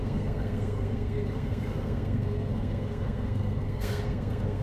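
A steady low mechanical hum with a faint steady tone above it, and a brief hiss about four seconds in.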